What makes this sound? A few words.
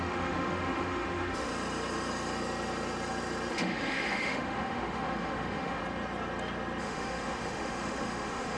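diesel engine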